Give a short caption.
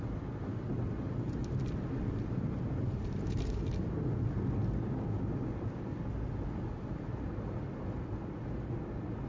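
Steady road noise of a car driving at freeway speed: a continuous low rumble of tyres and engine, with a few brief swells of higher hiss.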